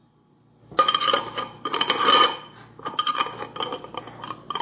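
Kitchen clatter of metal utensils and glass clinking and knocking, starting about a second in, loudest a little past the middle.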